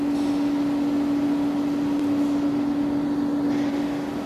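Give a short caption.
Steady drone of factory machinery.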